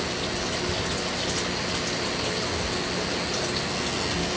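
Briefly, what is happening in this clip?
Pen-style rotary tattoo machine running steadily during tattooing, under a constant hiss.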